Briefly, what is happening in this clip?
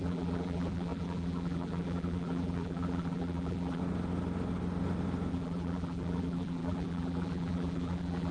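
Robinson R22 helicopter in cruise flight, heard inside the cabin: a steady engine and rotor drone with several held tones, unchanging in pitch and level.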